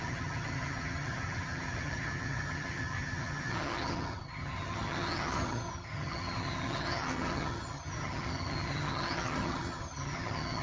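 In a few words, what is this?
diesel engine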